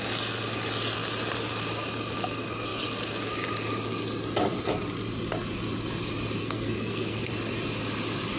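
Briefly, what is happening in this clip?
Scallions, ginger and garlic stir-frying in a carbon-steel wok.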